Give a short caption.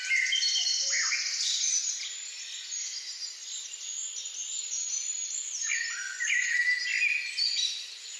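Eurasian blackbird singing.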